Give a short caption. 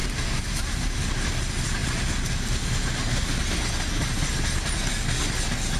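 Freight train of refrigerated boxcars rolling past: a steady rumble of steel wheels on the rails, with a few faint clicks.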